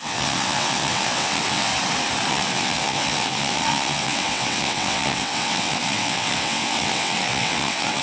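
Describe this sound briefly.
Waterfall in monsoon flood.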